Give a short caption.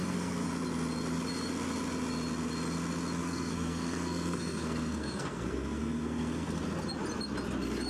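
Caterpillar D6R XL bulldozer's diesel engine running hard while the machine pushes soil. The engine's pitch dips and climbs back several times.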